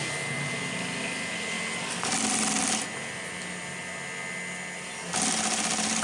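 Industrial sewing machine stitching a binding strip onto quilted vinyl in two short runs, about two seconds in and near the end, with a steady hum in between.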